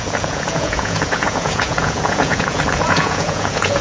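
Pork broth with pechay boiling in a pan, a dense, even run of small bubbling pops.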